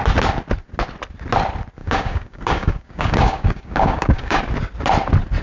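Gloved punches landing on a spring-mounted reflex bag's ball in quick, irregular combinations, a few sharp knocks a second.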